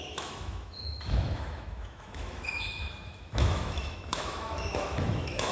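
Badminton singles rally: sharp racket strikes on the shuttlecock several times, with court shoes squeaking and thudding on the wooden gym floor between hits.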